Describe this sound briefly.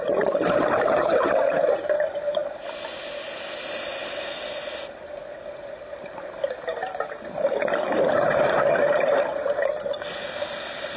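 Scuba diver breathing through a regulator underwater: a hissing inhale.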